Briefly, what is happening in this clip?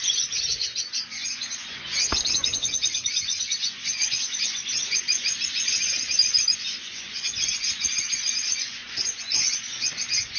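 Many caged birds chirping and twittering together in a dense, continuous chorus, over a faint steady hum.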